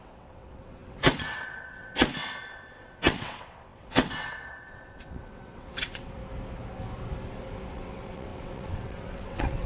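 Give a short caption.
Seven pistol shots from a Sig Sauer Spectre Comp 9mm.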